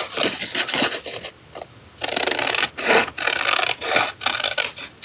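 Small scissors making a series of faint, short snips as they trim patterned paper along the edge of an index card, with a pause of about a second partway through.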